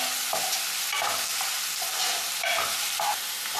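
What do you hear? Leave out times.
Chopped onions with green chilli, ginger and garlic sizzling in coconut oil in a non-stick pan.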